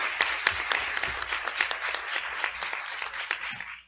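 Audience applauding, a dense even clatter of many hands clapping that ends suddenly at the close.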